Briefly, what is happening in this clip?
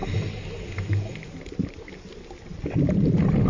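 Scuba regulator exhaust bubbles heard underwater.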